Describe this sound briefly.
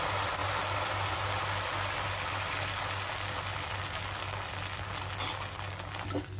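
A handheld spark gas lighter clicks a few separate times at a stove burner.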